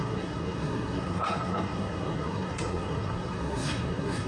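A few short sharp clicks as the small square plastic grille clips are pushed into the holes of a Chevy C10's centre radiator support. The loudest click comes a little under one and a half seconds in, with a brief ring, over a steady low hum.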